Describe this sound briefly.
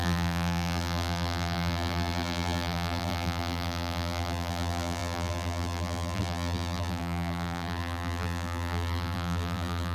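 Diesel engine of an ACE hydra mobile crane running as the crane drives slowly along.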